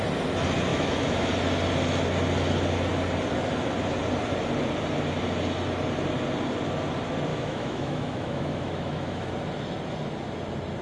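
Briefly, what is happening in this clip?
Loram rail grinding train passing, its grinding stones on the rails making a loud, steady rushing grind over the low drone of its diesel engines.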